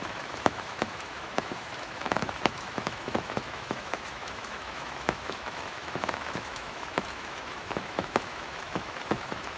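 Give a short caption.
Steady rain.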